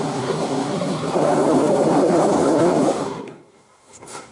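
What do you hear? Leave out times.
Angle grinder's abrasive disc grinding flutes into a steel trapezoidal threaded rod to turn it into a tap, a steady grinding noise.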